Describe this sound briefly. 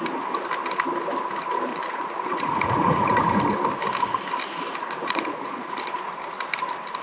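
A scuba diver breathing through a regulator underwater.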